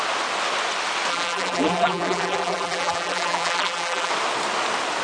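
Heavy rain falling steadily on a moored sailboat's cockpit cover and deck.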